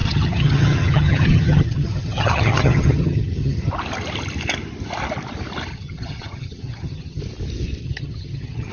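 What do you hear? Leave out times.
Shallow muddy water sloshing and splashing as hands and legs stir it and pull up water hyacinth, in many short irregular splashes.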